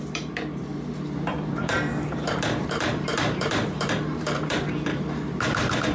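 A metal utensil clinking and knocking against a stainless-steel pot as food is stirred and scooped, in a run of irregular sharp clinks that grow louder and closer together near the end. A steady low hum runs underneath.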